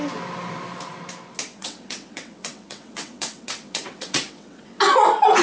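Microwave oven running with a steady hum, then a run of about ten sharp snaps or claps, about three a second. Loud shouting voices break in near the end.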